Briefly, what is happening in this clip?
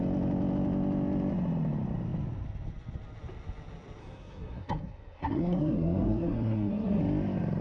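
Yamaha YDS3's two-stroke twin engine running under way.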